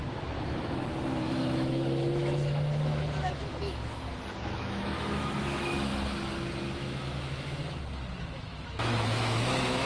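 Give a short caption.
Sports-car engines accelerating and revving hard as they pull away, one car after another.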